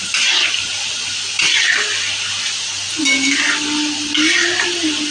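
Flat metal spatula stirring and scraping small pieces frying in an iron kadai, with a steady sizzle under several separate scraping strokes.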